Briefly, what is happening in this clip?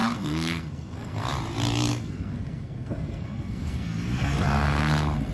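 Motocross bike engines revving hard, the pitch rising and falling again and again.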